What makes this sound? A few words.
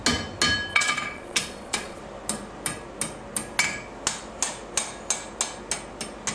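hammer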